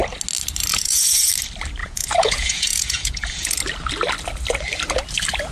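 Rustles and small clicks from handling a spinning reel and line close to the microphone, over a steady low rumble, with a hiss about half a second in.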